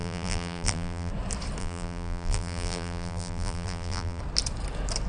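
Scattered light clicks and taps of paper picture cards being placed and pressed onto a whiteboard, over a steady low hum.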